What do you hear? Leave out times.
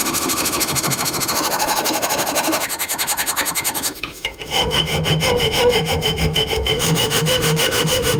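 Hand file rasping across the steel of an old pair of pliers held in a vise, in quick repeated strokes, filing down the marks and pitting left on the surface after rust removal and sandblasting.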